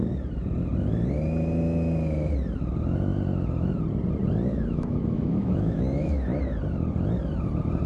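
Triumph Daytona 675 inline-three engine being ridden, its pitch rising and falling several times as the throttle is opened and eased off.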